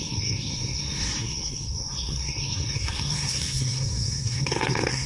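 Insects chirring in a steady high drone, with a few faint short chirps in the middle and a brief rapid rattle about five seconds in.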